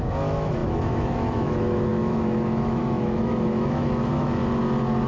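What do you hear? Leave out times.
B-Modified dirt-track race car's V8 engine running hard, heard from inside the cockpit.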